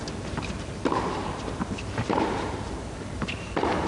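Tennis rally: the ball struck back and forth by rackets, heard as four sharp hits and bounces, each a second or so apart.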